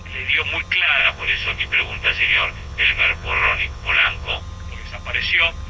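Speech from a played-back radio interview, thin and telephone-like, over a steady low hum.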